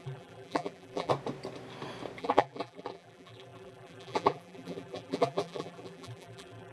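A husky's teeth clicking and crunching on the plastic cap of a soda bottle in irregular bursts as it works the cap off, with the thin bottle crackling under its mouth.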